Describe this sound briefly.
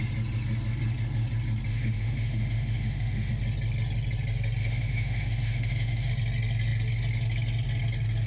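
1971 Pontiac Ventura's engine idling steadily.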